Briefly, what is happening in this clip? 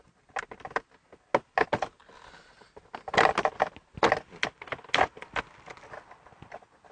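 Plastic lower dashboard trim panel under a Honda City's steering wheel being pulled loose by hand: a series of sharp clicks and knocks as the panel and its retaining clips are worked free.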